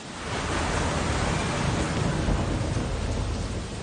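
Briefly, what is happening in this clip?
Sea waves breaking on a shore.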